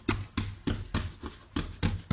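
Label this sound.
dough patting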